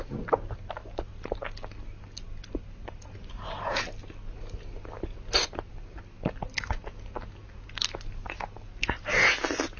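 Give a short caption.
Biting and chewing of soft durian flesh.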